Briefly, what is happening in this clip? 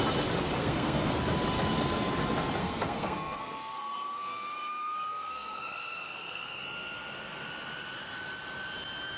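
Sound-fitted model of the GT3 gas turbine locomotive giving its turbine effect.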